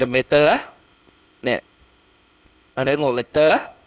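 A man's voice speaking in short bursts over a faint, steady electrical hum from the recording chain.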